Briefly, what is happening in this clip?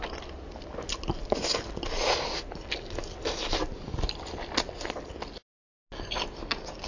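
Close-miked eating: biting into and chewing crispy pata (deep-fried pork knuckle), with crunching of the crackling skin and wet chewing clicks.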